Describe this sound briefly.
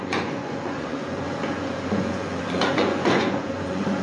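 Hyundai crawler excavator running with a steady engine and hydraulic hum, its steel bucket scraping and knocking against dirt and rubble.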